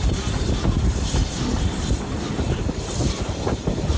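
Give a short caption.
Passenger carriages of a steam train running along the track: a steady rumble and hiss with the wheels clicking over rail joints.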